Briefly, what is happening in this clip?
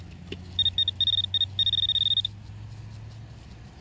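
Garrett Pro-Pointer AT pinpointer sounding its high single-pitch alert tone as it is probed around a dug hole.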